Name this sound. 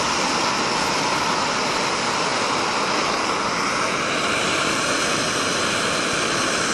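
camp stove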